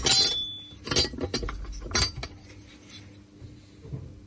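Metal clinks and knocks as a metal mounting plate is lifted off the nailer's housing: a sharp clink with a short ring just after the start, then a few lighter knocks about a second apart.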